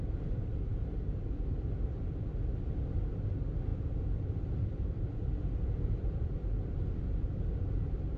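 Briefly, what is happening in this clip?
Steady road and tyre rumble heard inside a car cruising at highway speed.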